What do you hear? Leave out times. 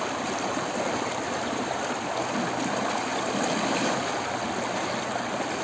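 Shallow stream flowing around people wading in it: a steady, even rush of water.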